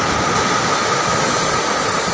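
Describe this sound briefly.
Steady rushing of surf breaking on a sandy beach, mixed with wind on the microphone, with a thin steady whine running through it.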